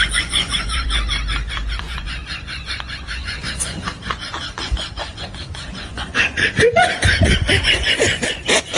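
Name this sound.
laughter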